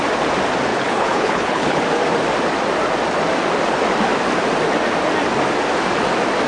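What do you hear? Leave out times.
Mountain river rushing over rocks and small rapids: a steady, even rush of water.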